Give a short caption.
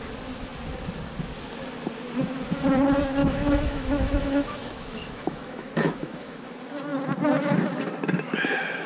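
Honeybees buzzing around an opened hive, the buzz swelling and fading as bees fly close past, with a few sharp knocks from the hive being worked.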